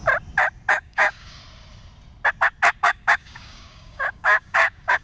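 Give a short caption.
Wild turkey yelping.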